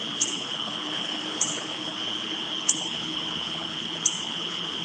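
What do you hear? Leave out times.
Steady high-pitched dusk chorus of calling insects.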